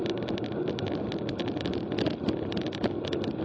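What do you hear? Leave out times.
Steady wind and road noise from a road bike ridden at speed, with many small clicks and rattles through it.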